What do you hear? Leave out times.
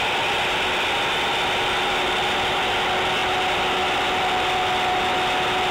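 Router spindle on a home-built Solsylva 3-axis CNC router running steadily, its bit carving a 3D relief into MDF: a constant whine of a few held tones over a rushing hiss.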